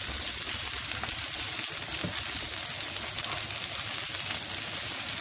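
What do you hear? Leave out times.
Köfte patties and long green peppers sizzling steadily in hot oil in a frying pan, with faint scattered crackles.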